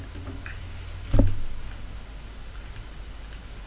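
Computer mouse clicks, light and sparse, with one much louder thump about one and a half seconds in, over a low steady hum.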